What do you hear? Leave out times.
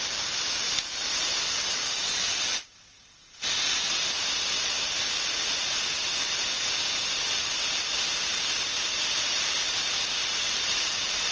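Compressed air hissing steadily as it is let out of the compressor's tank to drop the pressure.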